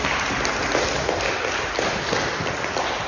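Applause: many children clapping their hands steadily together.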